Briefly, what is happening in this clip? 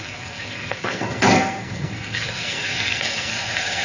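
Raw chicken pieces sizzling and crackling as they go into hot oil and margarine in a stainless steel wok, with scattered pops.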